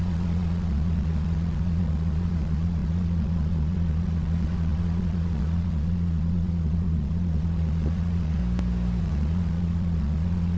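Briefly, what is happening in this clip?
Car ferry's diesel engines droning steadily, a deep hum made of several steady low tones.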